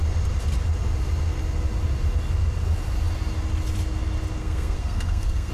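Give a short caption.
Airbus A330 taxiing at idle thrust after landing: a steady low rumble with a faint, even hum over it.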